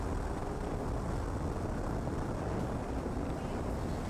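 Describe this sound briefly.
Honda Hornet 600's inline-four engine running at highway speed, with heavy wind rush over the rider's camera microphone.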